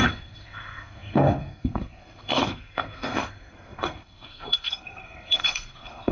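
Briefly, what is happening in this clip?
Small metal parts of a sharpening-stone holder clinking and knocking as they are handled and fitted together by hand: rods, screws, knobs and the metal tray set down on a cutting mat. Irregular sharp clinks.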